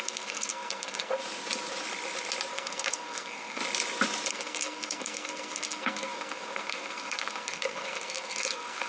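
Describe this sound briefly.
Irregular light clicks and taps of hands and a small screwdriver working on a laptop's plastic bottom cover while its screws are loosened.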